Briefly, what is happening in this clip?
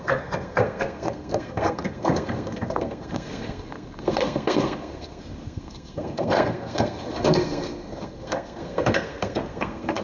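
Pipe union nuts being screwed by gloved hand onto a combi boiler's brass isolation valves: scattered metal clicks and rubbing, with several runs of quick clicking.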